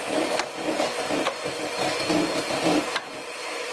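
Handheld electric mixer running steadily with its beaters in a plastic bowl, whipping cream. It drops a little in level about three seconds in.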